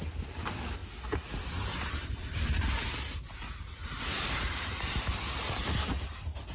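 Low rumble with soft rustles and small knocks: handling noise from a hand-held phone being moved while filming.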